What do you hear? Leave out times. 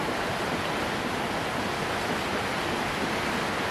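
Eggplants grilling on a wire mesh over a charcoal fire, giving a steady sizzling hiss, with a couple of sharp clicks.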